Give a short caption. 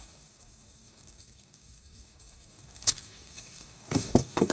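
Fishing rod and reel being handled in a small boat.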